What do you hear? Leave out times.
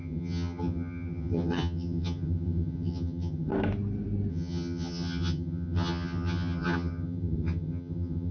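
Scissors snipping and paper being handled while washi tape is trimmed on planner pages.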